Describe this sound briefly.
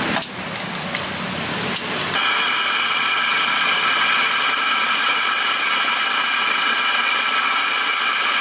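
Electric espresso grinder running steadily as it grinds coffee into a portafilter.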